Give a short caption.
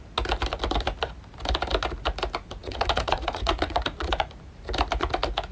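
Typing on a ROYCHE Disney Mickey Mouse retro membrane keyboard with round typewriter-style keycaps.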